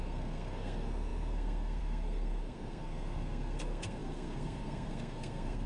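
Citroën car driving, heard from inside the cabin: a steady low rumble of engine and tyre noise, with a few light clicks about two-thirds of the way through.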